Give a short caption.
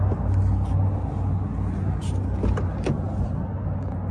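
A car door being opened.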